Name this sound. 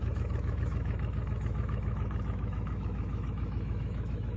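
truck engine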